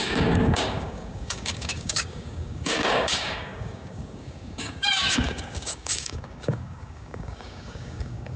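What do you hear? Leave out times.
Scattered sharp clicks and knocks of metal parts and tools being handled at an air-conditioner condenser's electrical panel as a run capacitor is taken out, over a low steady rumble.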